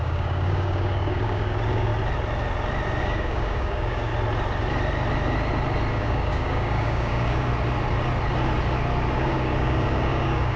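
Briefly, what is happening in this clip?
Motorcycle engine running under way, its low drone stepping up and down in pitch as revs change.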